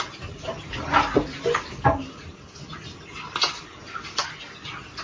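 Light, irregular taps and clicks of small fingers patting and picking at pieces of grape on a plastic high-chair tray.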